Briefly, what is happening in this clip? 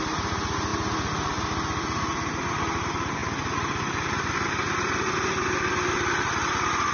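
Two-wheel hand tractor converted into a brush mower, its single-cylinder diesel engine running steadily while it clears undergrowth.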